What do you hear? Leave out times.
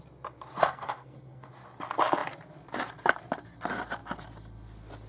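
Crunching and rustling of hands moving a canvas plimsoll and dry, charred debris about in a fireplace.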